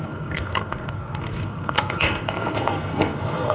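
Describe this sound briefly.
Eggs being cracked one after another on the rim of a glass bowl: sharp cracks and taps of shell with light clinks of glass, spaced out over the whole time.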